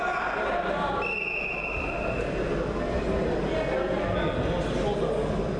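Referee's whistle blown once, a steady high blast of about a second and a half starting about a second in, signalling the start of the wrestling bout. Spectator chatter fills the large hall throughout.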